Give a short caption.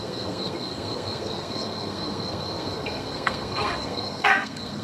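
Insects trilling steadily in a continuous high, finely pulsing buzz. A few short knocks come through it.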